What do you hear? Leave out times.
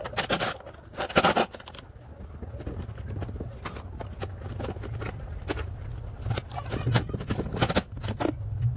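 Ratchet wrench clicking in short rapid runs as 12 mm intake-manifold bolts are backed out, with scattered clinks of tool and hardware between.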